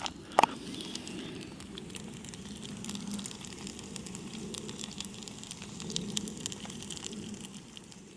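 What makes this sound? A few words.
frying pan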